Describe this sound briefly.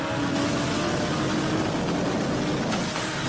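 Turbocharged race engine at wide-open throttle in a high-speed roll race against a turbo Hayabusa motorcycle. Its pitch climbs slowly.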